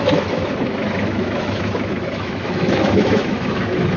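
Steady rushing wind and sea noise on an open boat at sea.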